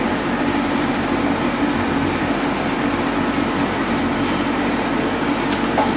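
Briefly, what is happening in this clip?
Steady background hum and hiss with a constant low drone, like a fan or air conditioner running in the room.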